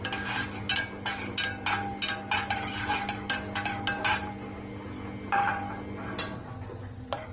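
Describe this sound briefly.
Metal spoon repeatedly tapping and scraping against the sides of a stainless steel saucepan of water as it is stirred into a whirlpool for poaching an egg.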